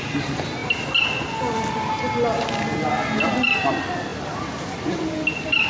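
A bird calling outdoors: a short, high two-note chirp, a faint note then a louder one, repeated four times about every two seconds, with faint voices in the background.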